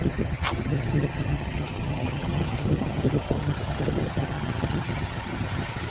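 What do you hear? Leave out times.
Wind buffeting a phone's microphone outdoors, an uneven low rumble that rises and falls in gusts, with a couple of faint clicks early on.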